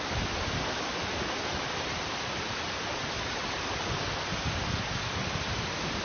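Steady rushing of sea waves washing against the rocks of a harbour breakwater.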